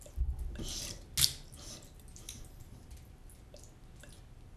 Montreal: Boul. St-Joseph, block (bathtub) - Boul. St-Joseph, 300 block (bathtub)
equipment used: Zoom H4
Playing with water, quite enjoyable variety of sounds within the plumbing system.